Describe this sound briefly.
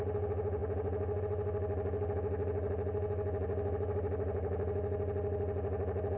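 Honda Hornet motorcycle idling steadily through a straight-through exhaust, a 3-inch pipe with no muffler.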